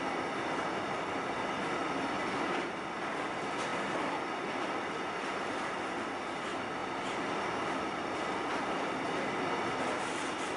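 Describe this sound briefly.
Container train of brand-new flat wagons rolling past close by, its wheels giving off a steady squeal of several high tones over the rolling rumble of the wagons. The squeal comes from the new wagons.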